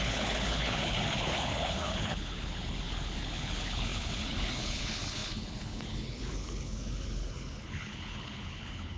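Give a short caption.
Diesel lorries driving past close by, engines running, with two short horn toots.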